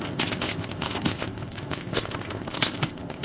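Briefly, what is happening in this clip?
Clear plastic bags crinkling and rustling as bagged cables and a power adapter are handled and unpacked, with a few sharp knocks of packaging being moved; a steady low hum runs underneath.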